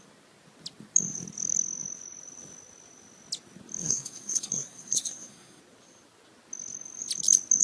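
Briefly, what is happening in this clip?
Male broad-tailed hummingbird's wing trill.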